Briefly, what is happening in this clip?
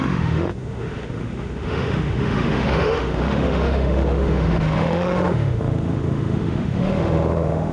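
Dirt bike engines running and revving as several bikes ride past one after another, the engine pitch rising and falling with the throttle.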